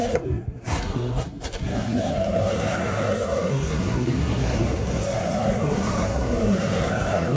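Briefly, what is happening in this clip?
An FPV racing quadcopter's brushless motors running hard, their whine constantly rising and falling in pitch as the throttle is worked through the turns.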